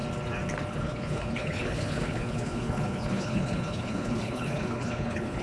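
Aquarium water trickling and dripping steadily, with a faint steady hum and occasional small drip clicks.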